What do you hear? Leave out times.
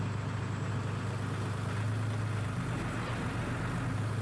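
Dump truck's diesel engine running steadily.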